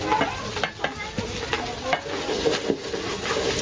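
Wooden spatula stirring khichuri (rice and lentils) in an aluminium pot, scraping and knocking against the metal again and again, with the contents sizzling in the hot pot.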